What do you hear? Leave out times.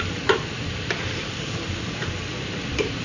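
Bacon, cervelat and pork ribs sizzling steadily in a frying pan, with a few sharp clinks of a spoon stirring in a steel stock pot, over a steady low hum.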